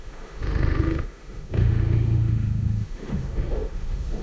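African lion growling from cover: a short growl, a longer one about half a second in, a still longer one lasting over a second, then a run of shorter grunts that fade. It is the warning of a lion at bay, in a standoff with the hunters.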